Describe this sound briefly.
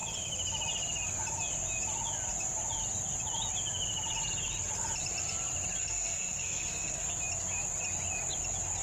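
Steady high-pitched drone of insects.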